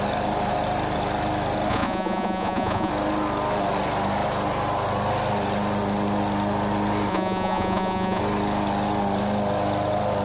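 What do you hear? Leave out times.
Walk-behind rotary lawn mower's small gas engine running at a steady, constant speed while cutting grass: a loud, even engine drone.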